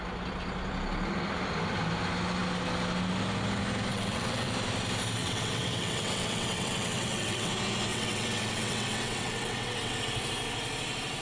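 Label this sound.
semi-truck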